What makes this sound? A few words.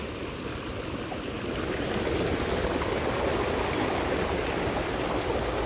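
stream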